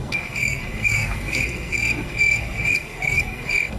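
A cricket singing: a steady high-pitched trill that swells in a regular pulse about twice a second, starting just after the start and stopping shortly before the end.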